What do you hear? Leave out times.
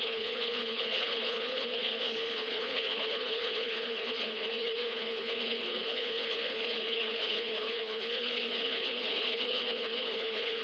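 Honeybees buzzing in a steady, even hum as they fly around and cluster on the front of a wooden hive.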